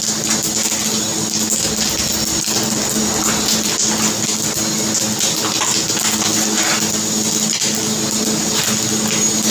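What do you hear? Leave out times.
Wooden spatula scraping and knocking against a non-stick kadhai as rice is stirred and fried, with many irregular clicks, over a steady frying hiss and a low steady hum.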